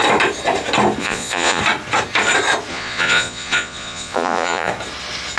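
Aircraft control linkage of steel tube and brackets being moved up and down by hand: a run of irregular metallic clicks, clinks and rubbing scrapes, with a faint metallic ring now and then.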